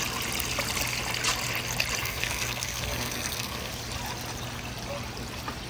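Water trickling steadily down a wooden water marble run, with a few light ticks over a low steady hum.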